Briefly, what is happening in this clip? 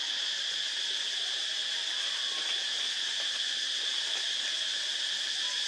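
Insects droning in a steady, unbroken high-pitched chorus.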